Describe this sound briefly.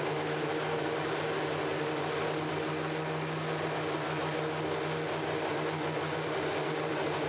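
Superleague Formula car's V12 engine running at a steady fast idle of about 3,000 rpm while warming up from cold.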